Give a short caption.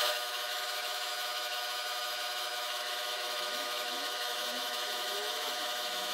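Milling machine end mill face-milling a Delrin plastic part, decking off the top, with a steady whine of many tones.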